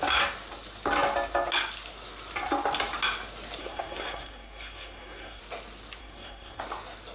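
Silicone spatula scraping and knocking against a glass bowl and a metal loaf pan as a moist, mayonnaise-dressed rice mixture is spooned into the pan. A few short scrapes and soft knocks come in the first three seconds or so, then only faint scuffs.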